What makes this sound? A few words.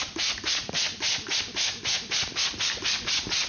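hair rubbing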